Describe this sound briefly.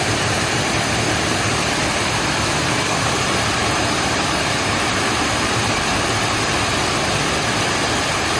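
Water pouring over a low river weir, a steady rush of whitewater.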